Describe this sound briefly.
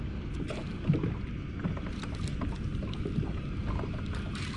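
Steady low rumble of a small fishing boat sitting on the water.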